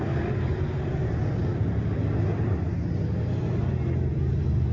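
Engines of IMCA Modified dirt-track race cars running together as a pack: a loud, steady engine noise with the pitch rising and falling at times.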